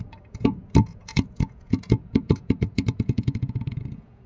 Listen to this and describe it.
Soundscapes > Indoors
Heavy earthen pot moving either side